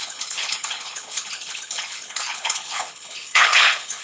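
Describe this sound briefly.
Brass parts of a Gustav Becker floor clock's movement being handled and taken apart: irregular metallic clicks and clinks.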